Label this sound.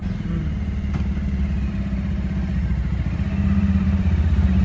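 motorcycle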